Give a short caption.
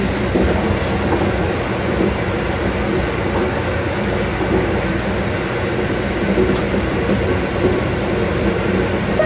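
Inside the cab of an FS E652 electric locomotive running along the line: a steady rumble of wheels on rail with a constant motor hum, and irregular small knocks from the track.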